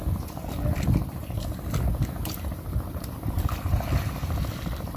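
Wind buffeting the microphone in a low, uneven rumble, with water lapping against the hull of a small wooden fishing boat.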